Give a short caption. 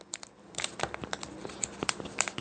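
Wrapper of a Kinder Joy egg crinkling and tearing as it is peeled off by hand, in many small irregular crackles.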